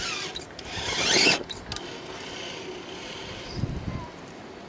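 Electric RC rock crawler's motor and gearbox whining as it is driven over rocks, the pitch rising and falling with the throttle and loudest about one and a half seconds in. A short low thump comes near four seconds in.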